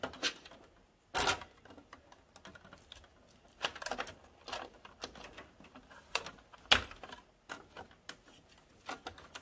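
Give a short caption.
Hard plastic parts of a ballot-box tabulator clicking, knocking and rattling irregularly as its power cord is fed around and its panels are handled, with a few sharper knocks standing out.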